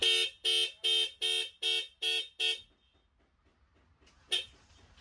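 A pair of Hella electric disc car horns sounding in about eight short, quick blasts, then after a pause two more short blasts near the end.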